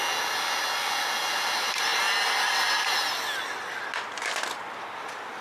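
Harbor Freight heat gun running on its low setting, a steady blower whine that winds down a little past two and a half seconds in as it is switched off. A few sharp clicks follow a second later.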